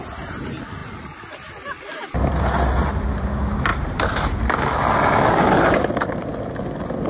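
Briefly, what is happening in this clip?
Skateboard wheels rolling on rough pavement, a steady low rumble with a few sharp clacks from the board.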